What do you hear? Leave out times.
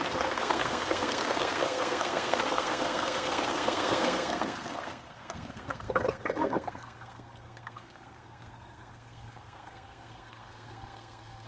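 A pre-1925 Thomas Green & Co cast-iron high-level cistern with a porcelain-enamelled bell syphon flushing.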